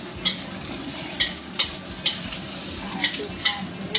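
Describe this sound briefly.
A metal spatula clinking and scraping against a stainless steel wok while food is stir-fried, over a steady sizzle of frying.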